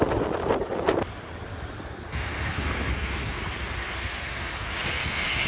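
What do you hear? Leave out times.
Wind buffeting the microphone over a steady low rumble.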